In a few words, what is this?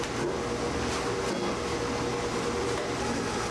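dough mixer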